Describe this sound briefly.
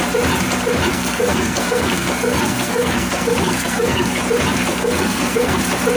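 A Diamond 22 HP 'kala' single-cylinder diesel engine running slow, at about 275 rpm.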